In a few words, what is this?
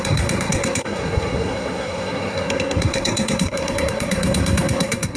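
stirring utensil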